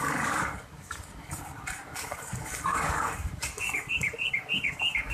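Horse snorting twice: one short blast right away and another about two and a half seconds in. A run of short high chirps follows near the end.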